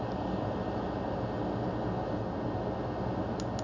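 Steady fan-like hum; then, from about three and a half seconds in, a quick run of sharp clicks, about six a second, as a pointed pick rakes across the freshly soldered pins of a surface-mount chip to test the joints.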